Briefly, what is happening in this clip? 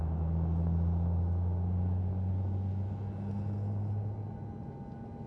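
Low, steady rumble of jet airliner engines with a faint high whine.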